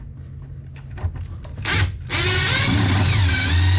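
Cordless drill/driver: a brief spurt of the motor about two seconds in, then it runs for about two seconds with its pitch wavering up and down as the trigger and load change. The screw it is driving only spins in its plastic housing instead of backing out.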